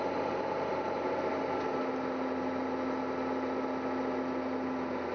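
Diesel engine of a Case 325 articulated haul truck running steadily while the loaded truck is driven, heard from inside the cab. Near the end the engine note falls as the revs drop, with a couple of sharp clicks.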